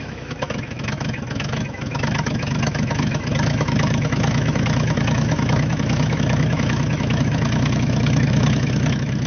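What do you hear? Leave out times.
1950 Oliver Cletrac crawler tractor's engine starting rough.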